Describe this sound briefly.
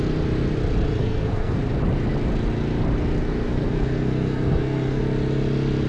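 ATV engine running steadily under way, its drone rising and falling a little in pitch with the throttle, over a rushing noise of wind and the dirt track.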